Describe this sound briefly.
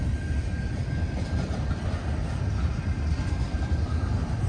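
CN double-stack intermodal container train rolling past, a steady low rumble of steel wheels on the rails with a faint, thin, high steady tone above it.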